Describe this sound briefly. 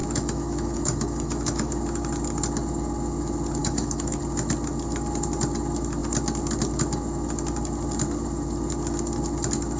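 Fast, irregular typing on a Royal Kludge RK71 mechanical keyboard with red linear switches: a dense run of key clacks over a steady background hum.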